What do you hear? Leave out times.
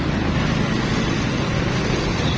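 Steady city road traffic: engines and tyre noise.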